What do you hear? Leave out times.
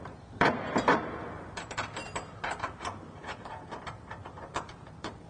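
Irregular metallic clicks and knocks of bolt, nut and washer hardware being handled and threaded by hand against an underbody skid plate.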